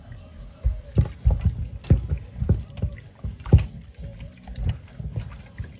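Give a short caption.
Bare hands rubbing and working a wet seasoning paste into raw chicken pieces.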